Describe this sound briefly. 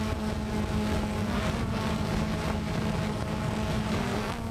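Drone motors and propellers whirring steadily, heard through the drone's own camera, with wind noise on the microphone.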